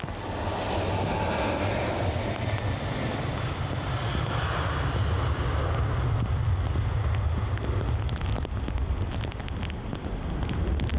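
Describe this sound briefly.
Airbus A330 twin-jet airliner on its takeoff roll on a soaked runway.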